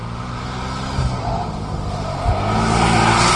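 Porsche 718 Boxster's turbocharged flat-four engine running as the car drives on a track, growing steadily louder over the last second and a half as it approaches.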